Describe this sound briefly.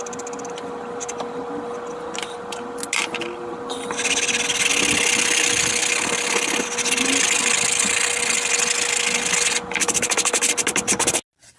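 Felt-tip marker strokes scratching on paper.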